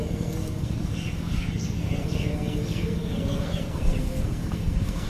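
Birds chirping, a busy run of short quick calls, over a steady low hum.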